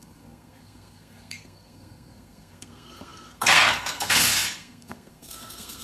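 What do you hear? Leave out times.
Small plastic and metal smartphone parts being handled during reassembly: a few light clicks from parts pressed into place.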